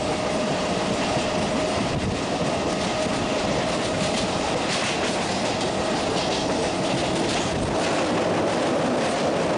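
Electric local train running at speed, heard from its open doorway: a steady rush of wheels on rail, with a clickety-clack over rail joints in the middle and a steady hum in the first half.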